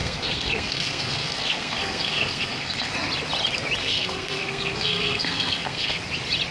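Small birds chirping busily in the background, with a faint, drawn-out low note about halfway through.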